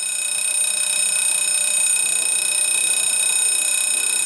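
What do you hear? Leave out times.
A passing train's running noise fades away.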